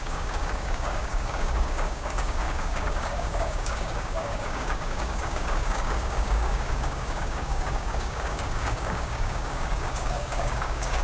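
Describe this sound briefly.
Steady rain falling on a corrugated metal porch roof and the wet yard, with scattered drips ticking through it and a low rumble underneath. A bird calls a few times.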